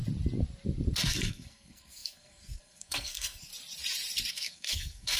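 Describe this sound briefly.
Machete chopping dry branches: a series of sharp whacks at irregular intervals, with dry twigs and leaves rustling and crackling between strikes.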